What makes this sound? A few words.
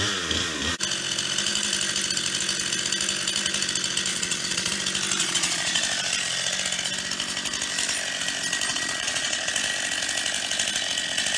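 chainsaw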